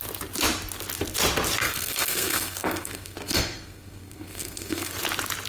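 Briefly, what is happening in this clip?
Hands squeezing, kneading and stretching glossy slime mixed with foam beads: a dense run of irregular wet crackles and small pops, with a couple of quieter pauses.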